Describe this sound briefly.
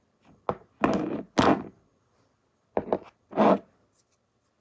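Skincare bottles and jars being set down one after another on a tabletop.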